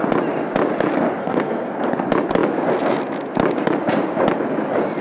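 A fireworks display going off: many sharp bangs in quick, irregular succession over a dense crackle.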